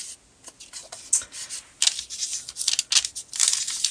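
Paper scraps rustling and crinkling in short bursts as they are handled, with one sharp click just over a second in.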